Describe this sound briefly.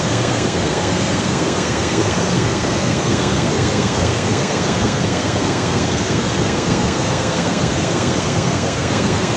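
Steady rushing of falling water, a dense even roar.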